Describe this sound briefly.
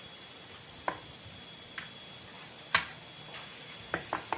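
Light metallic clicks and clinks of a diesel engine piston, rings fitted, being handled and slid into a new cylinder liner for a test fit: a few single clicks.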